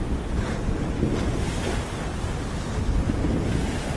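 Strong wind buffeting the microphone over the steady rush and splash of waves and bow wave along the hull of a sailing yacht running powered up in rough seas.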